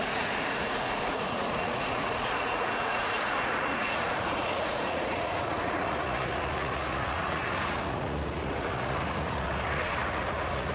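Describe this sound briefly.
Twin turbofans of an Embraer Legacy business jet at takeoff power on its takeoff roll.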